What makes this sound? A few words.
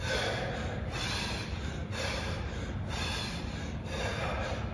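breathing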